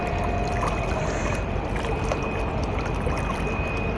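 Steady wash of shallow seawater and wind at a rocky shoreline, with a faint steady high whine and a few light ticks.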